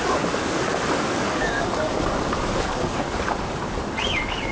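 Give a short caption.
Meltwater stream rushing over rocks as ponies wade through it, a steady rushing hiss.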